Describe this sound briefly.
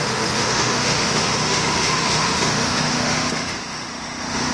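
Iseki PP4 riding rice transplanter's small engine running steadily.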